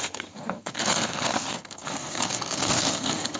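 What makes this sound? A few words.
plastic bag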